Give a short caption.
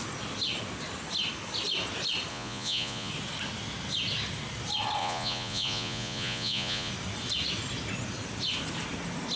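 A small bird chirping over and over.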